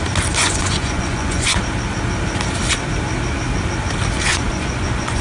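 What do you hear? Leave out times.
1999 Upper Deck Choice baseball cards being handled and flipped through: soft, irregular clicks and swishes of card stock, with a faint steady low hum underneath.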